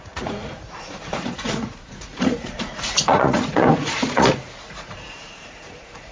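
Short scraping and knocking strokes of wood as a hurley is worked at a cooper's mare (shaving horse). The loudest strokes come close together about three to four and a half seconds in.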